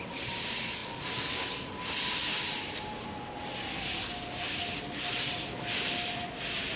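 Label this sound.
broom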